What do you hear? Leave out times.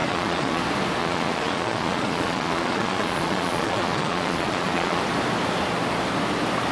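Steady rush of water moving through an aquarium's circulation, an even hiss that does not change.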